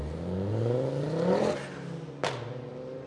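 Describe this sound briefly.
Tuned hatchback cars, a VW Golf and a Ford Focus among them, accelerating hard one after another, each engine note climbing and dropping back through several quick upshifts.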